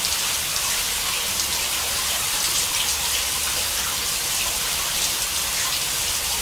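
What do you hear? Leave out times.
Shower running: a steady spray of water falling from the shower head, an even hiss with faint spattering throughout.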